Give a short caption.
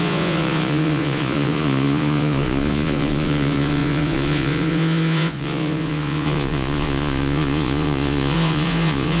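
Race car engine running hard, its pitch climbing and falling back several times as it accelerates and lifts.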